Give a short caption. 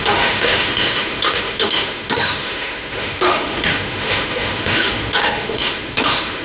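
Metal spoon stirring and scraping against a stainless steel pot of tomatoes and curry paste frying in oil, with quick clicks and short metallic rings over a sizzle.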